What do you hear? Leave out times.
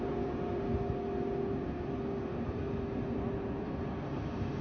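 Ship's deck crane hoisting a grab bucket out of the cargo hold: a loud, steady machinery hum with a held whine on top.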